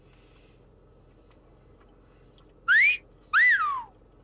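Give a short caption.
A two-part wolf whistle.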